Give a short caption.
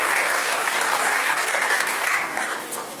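Audience applauding steadily, thanking the speakers at the close of a talk.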